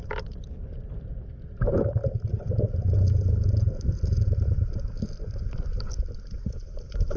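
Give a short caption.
Underwater sound of a diver swimming, recorded from the camera below the surface: a steady low water rumble with scattered sharp clicks.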